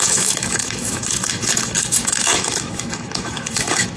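Foil wrapper of a 2020 Absolute NFL football card pack being torn open and crinkled by hand: a run of irregular sharp crackles and rips.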